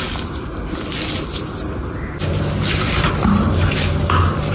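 A hand kneading a soft mashed-potato dough in a stainless steel plate, faint and squishy, with two short clicks a little after the midpoint.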